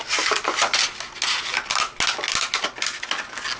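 Clear plastic clamshell packaging crackling and clicking as a hand squeezes and flexes it to pop an LED bulb out, with several sharp snaps.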